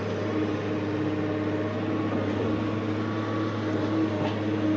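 JCB JS175 excavator running steadily, heard from its cab: a low engine drone with a steady whine held above it while the arm swings back from the truck.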